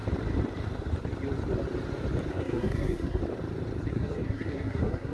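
Motorcycle riding along, its engine and road noise mixed with wind buffeting the microphone in a loud, uneven rumble.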